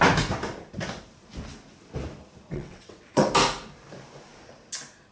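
Kitchen clatter: a string of knocks and bangs, as of dishes and cupboard doors being handled, the loudest about three and a half seconds in.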